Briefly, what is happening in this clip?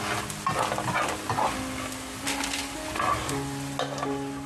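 Battered ginger slices sizzling in shallow oil in a frying pan.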